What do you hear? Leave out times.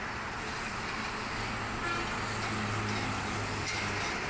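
Outdoor traffic noise: a steady hiss.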